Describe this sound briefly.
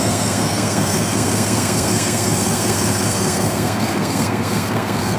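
Air-cooled six-cylinder Deutz diesel of a Magirus-Deutz fire truck running steadily, driving its built-in centrifugal pump.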